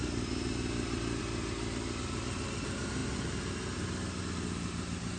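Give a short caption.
Honda CBR600F inline-four idling steadily through an Akrapovic carbon slip-on muffler, an even, settled idle that the owner rates as good.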